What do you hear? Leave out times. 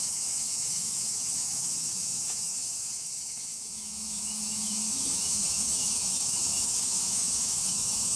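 A high-pitched, steady chorus of cicadas.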